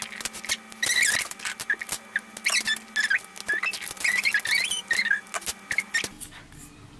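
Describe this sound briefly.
Plastic bag crinkling and squeaking as it is handled.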